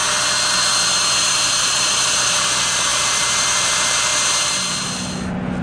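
Handheld hair dryer running steadily on high with a whine, blowing on the motorhome's transmission shift-pad control module to warm it: the module is thought to have a bad solder joint that loses contact when cold. The dryer cuts off near the end, leaving a low steady hum.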